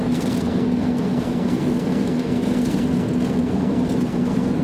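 Tatra T3 tram running with a steady droning hum over rolling noise, while another tram passes close alongside.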